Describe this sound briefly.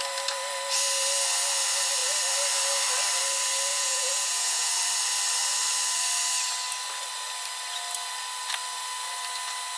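Metal lathe running with a steady motor-and-gear whine while a drill bores into the steel stub shaft held in its chuck.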